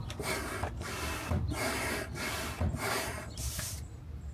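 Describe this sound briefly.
Hand pump inflating an inflatable stand-up paddle board, each stroke a rasping whoosh of air.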